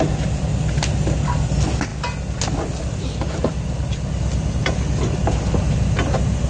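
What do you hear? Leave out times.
A cooking utensil clicking and scraping in a pan as leftover rice is stirred and reheated, with scattered short knocks over a steady low hum.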